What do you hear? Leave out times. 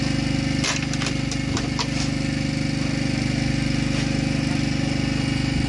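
An engine aboard a fishing boat running steadily, a constant low drone with no change in speed.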